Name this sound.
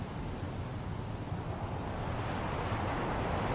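ocean waves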